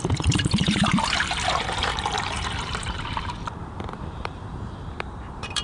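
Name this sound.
pouring water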